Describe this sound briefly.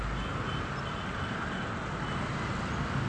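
Steady road traffic noise from passing cars and a bus, heard from a moving rider.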